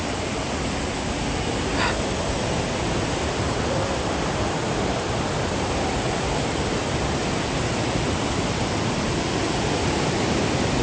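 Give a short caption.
Waterfall on Fossil Creek.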